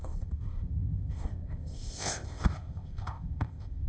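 Light handling noises of fingers on a tablet screen: a few sharp taps and a short brushing scrape a little past two seconds, over a steady low hum.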